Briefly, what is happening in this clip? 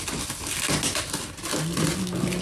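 Gift wrapping being torn and crumpled by hand: irregular crinkling and ripping rustles, with a few louder rips.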